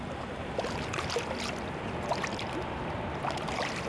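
Light splashing and lapping of lake water at the bank as a just-released fish swims off, with a few small scattered splashes over a steady background hiss.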